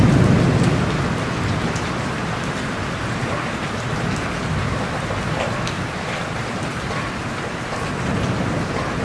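Steady rain falling, with individual drops ticking here and there. A low rumble fades away in about the first second.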